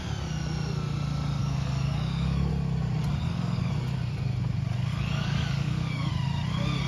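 Motorcycle engine running steadily under way, with a higher whine wavering up and down above the engine note. It cuts off suddenly at the very end.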